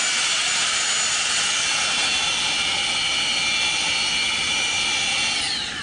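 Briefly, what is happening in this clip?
Electric machine polishers running on a car's paint, a steady high motor whine.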